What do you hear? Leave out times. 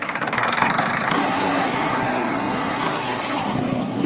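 Single-cylinder engine of a two-wheel walking tractor rope-started by hand (its starter is broken), catching on the first pull.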